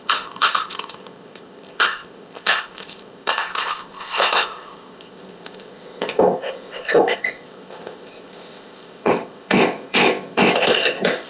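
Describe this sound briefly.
Claw hammer striking a steel pin punch to drift a tough pin out of the head of an old brace drill.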